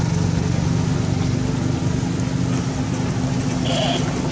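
Engine of a nearby vehicle running steadily and slowly fading away, a low hum. About three and a half seconds in, a short high-pitched chirp.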